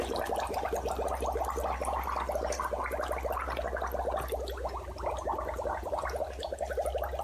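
Carbon dioxide from a baking soda and vinegar reaction bubbling steadily out of a submerged straw at the back of a plastic bottle boat, a rapid continuous gurgle of bubbles that pushes the bottle forward. A steady low hum runs underneath.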